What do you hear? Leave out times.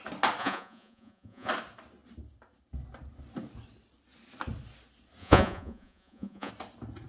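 Unboxing handling of a hard plastic tool case on a wooden workbench: cardboard packaging rustling as it is pulled off, a series of knocks and thuds as the case is moved and set down, and the latches clicked open before the lid is swung open.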